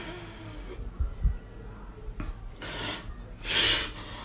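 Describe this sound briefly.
A woman crying without words: a series of sharp, noisy breaths and sniffs.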